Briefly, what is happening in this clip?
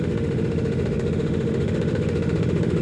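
Single-cylinder diesel engine of a two-wheel walking tractor running under load while ploughing, with a fast, steady knock. It grows gradually louder as the tractor comes closer.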